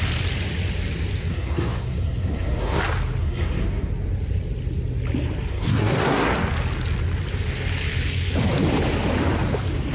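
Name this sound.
waves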